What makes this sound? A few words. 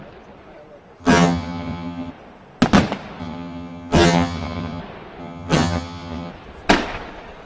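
fireworks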